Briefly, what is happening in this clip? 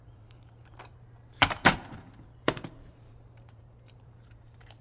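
Sparse soft clicks and knocks, spaced irregularly, over a faint steady low hum.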